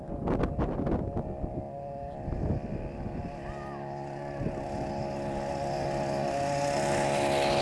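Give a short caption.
Several small mini bike engines running at speed, getting steadily louder as the bikes approach and pass close by.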